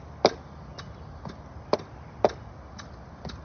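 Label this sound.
footsteps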